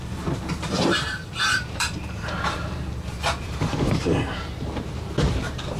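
Clattering and knocking of the white plastic air-distribution pieces and metal mounting frame of an RV rooftop air conditioner's ceiling assembly as they are pulled down from the ceiling opening and handled, with two sharp knocks near the end.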